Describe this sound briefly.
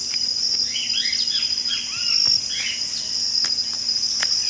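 A flock of parrots, taken for maritacas, calling continuously: many short, harsh, rising-and-falling screeches overlapping, over a steady high-pitched insect drone.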